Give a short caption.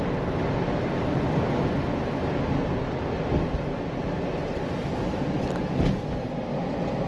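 A 1966 Ford Mustang's two-barrel V8 running under way with its automatic transmission, a steady mix of engine and road noise that slowly eases off. It runs smoothly with no unusual noises.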